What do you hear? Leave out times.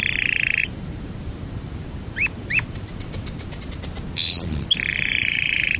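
Domestic canary singing: long rolled trills broken by short pauses.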